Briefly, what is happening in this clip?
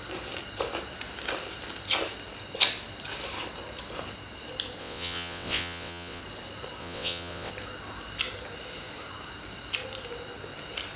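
Eating sounds: irregular sharp crunches and clicks as food is chewed and handled with fingers and chopsticks.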